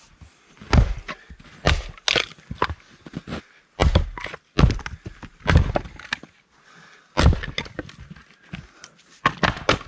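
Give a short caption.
Two vintage axes, a 4-pound Craftsman Hytest and a Plumb Rockaway, splitting firewood rounds: many sharp chops of steel axe heads biting into wood, coming at an uneven pace from the two choppers, with cracks as the rounds split.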